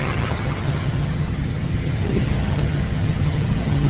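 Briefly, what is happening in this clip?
Wind buffeting the microphone: a steady, gusting rush with a deep rumble.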